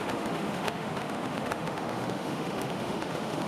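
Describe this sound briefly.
Steady rushing of the Great Falls of the Potomac River, whitewater pouring over the rock ledges and churning through the rapids below, with a few faint clicks.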